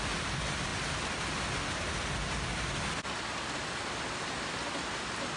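Steady rain falling, an even hiss with a brief drop about two and a half seconds in.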